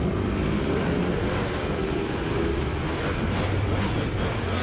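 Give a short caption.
Several motorcycle and dirt bike engines running together.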